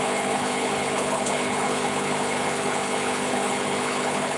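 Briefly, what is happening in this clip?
Electric pottery wheel running with a steady hum while wet, slip-covered clay is coned up and down by hand on the spinning wheel, giving a wet, sloshing squelch.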